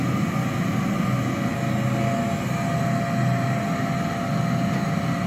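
Canister vacuum cleaner running steadily as its floor head is pushed over carpet tiles, a continuous motor hum and rush of suction with a faint steady whine that comes in about halfway through.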